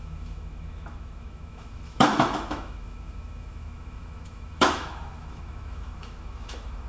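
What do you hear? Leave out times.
Two sharp metallic knocks and a few lighter clicks of hand tools and hardware being handled as the 13 mm nut goes back on the starter's battery cable terminal. A steady low hum sits under them.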